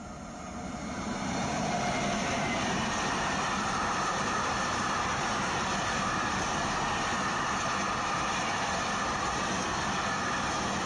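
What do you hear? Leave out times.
Freight train of hopper wagons passing close by.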